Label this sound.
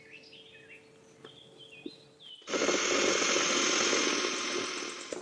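electric drill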